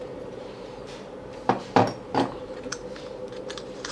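Three light knocks and clicks close together, a little under two seconds in, from the metal parts of a stainless-steel doorknob lockset being handled as the knob is taken off its spindle. A faint steady hum runs underneath.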